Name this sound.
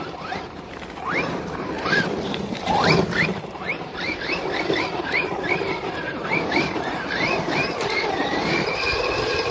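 RC car motor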